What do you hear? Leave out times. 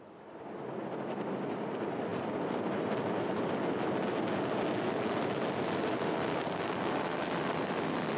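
Ariane 5 ES rocket lifting off.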